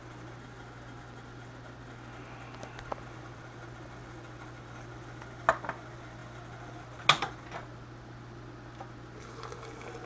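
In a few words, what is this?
pouring water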